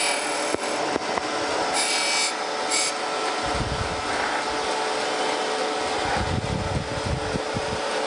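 Landis surface grinder running, its wheel spinning with a steady hum while the table is moved by hand beneath it. Twice early on there is a brief high-pitched hiss as the wheel lightly touches the straight edge casting, and there are low rumbles midway as the table slides.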